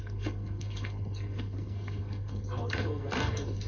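Tableware at a meal: faint clicks of chopsticks against a ceramic rice bowl, then two sharp knocks a little after three seconds in, the second the louder, as the bowl is set down on the table. A steady low hum runs underneath.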